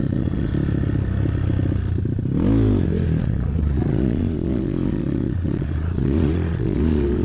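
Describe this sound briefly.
Dirt bike engine heard up close from on board, revving up and down over and over as the bike races over a rough dirt track.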